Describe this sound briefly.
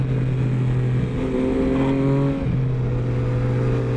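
Yamaha MT-09 SP's inline three-cylinder engine at speed, its pitch repeatedly climbing and dropping with throttle and gear changes through a run of curves, over steady wind rush.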